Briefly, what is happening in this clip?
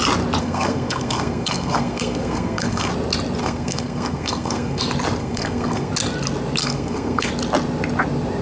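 A person chewing crispy deep-fried battered pork close to the microphone, with many short, irregular crunches.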